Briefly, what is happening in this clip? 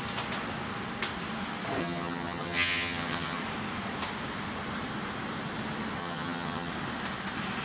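Galvanised-iron coil cut-to-length line running, uncoiling, straightening and feeding steel sheet with a steady mechanical noise.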